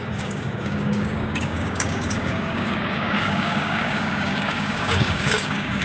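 Steady background rumble with a few sharp clinks and knocks of bottles and broken glass being handled and gathered off the floor. The loudest clink comes about two seconds in, another near the end.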